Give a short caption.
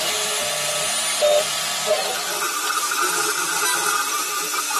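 FDM 3D printer running.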